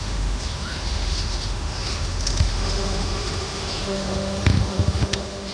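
Bumblebee buzzing at a rose flower: a faint, steady hum that comes in about halfway through, with a few soft clicks near the end.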